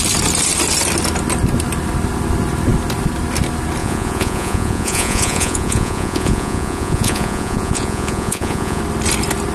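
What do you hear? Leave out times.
Boat engine running steadily while clam shells clatter and rattle against one another and the boat floor as a net bag of kepah clams is emptied and sorted by hand.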